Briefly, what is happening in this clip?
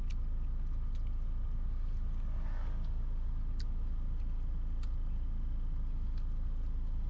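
Steady low rumble of an idling vehicle engine, with a few light clicks over it.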